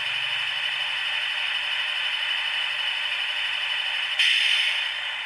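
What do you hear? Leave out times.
Model Class 60 diesel locomotive's DCC sound decoder (Howes sound) playing the stationary engine idling through the model's small speaker, a steady thin hum.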